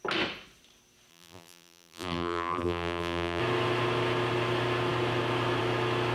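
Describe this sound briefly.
A few light clicks of the metal lathe's levers being set.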